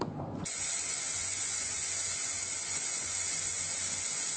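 Ninja Foodi pressure cooker's release valve venting steam in a loud, steady, high hiss, venting the pressure built up during cooking. It comes in sharply after a couple of clicks and cuts off suddenly near the end.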